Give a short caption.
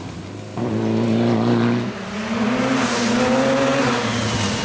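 Rally car engines at full throttle on a gravel stage, the pitch climbing through the revs and dropping back again and again as the drivers change gear and lift off, with gravel and dust hissing under the tyres.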